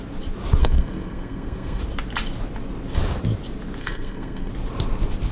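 Small clicks and knocks of wireless earbuds being handled and set into their plastic charging case, with a dull thump about half a second in and a sharp click a little later.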